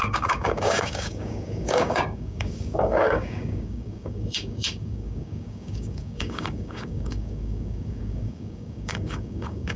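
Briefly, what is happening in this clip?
Scattered clicks, taps and short crackles as small plastic containers are handled and opened and toppings are tipped onto slime in a glass bowl.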